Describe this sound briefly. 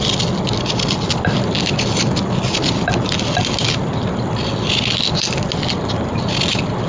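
Small knife cutting the skin off fresh water chestnuts.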